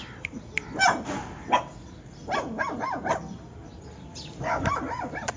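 Puppies yapping in short, high barks, in bursts about half a second in, around two and a half seconds in and again around four and a half seconds in.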